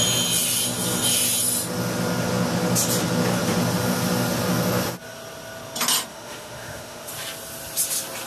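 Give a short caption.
Table saw running steadily.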